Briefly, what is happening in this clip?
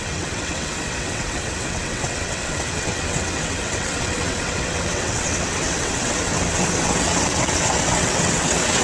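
Freight train cars rolling past at close range.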